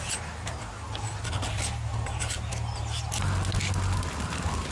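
Sickle blade shaving a thin wooden stick into a skewer: a run of short scraping clicks. About three and a half seconds in, the crackle of a small fire of dry leaves takes over.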